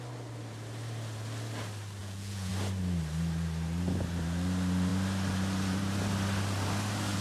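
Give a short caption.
A 4x4 pickup truck's engine running steadily and growing louder as it approaches.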